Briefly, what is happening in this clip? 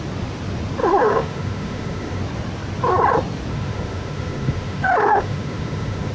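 A sleeping Syrian hamster squeaking.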